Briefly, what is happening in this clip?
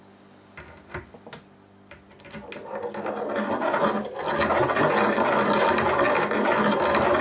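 Homopolar magnet motor's axle and disc-magnet wheels rolling round metal rails. The wheels rub and rattle on the rails with a continuous gritty whirr full of rapid ticks.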